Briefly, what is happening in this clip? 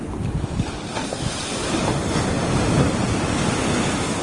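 Wind gusting across the microphone over choppy sea water washing against the shore.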